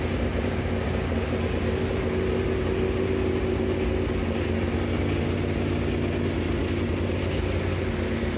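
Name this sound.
race car engine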